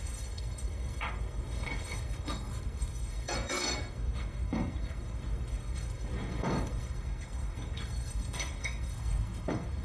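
A few scattered knocks and clinks from a Highland bull calf and a Great Pyrenees puppy playing among metal shop equipment, over a steady low hum. The loudest is a ringing metallic clink about three and a half seconds in, and a duller knock follows a few seconds later.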